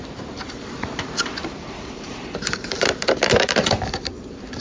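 Handling noise from a plastic cup and packing: a quick run of sharp clicks and crackles about three seconds in, faint ticks otherwise.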